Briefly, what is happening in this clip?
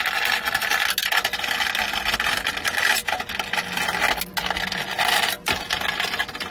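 Screws being turned out of a metal chassis plate with a hand screwdriver: repeated stretches of metal-on-metal scraping and creaking, broken by short pauses.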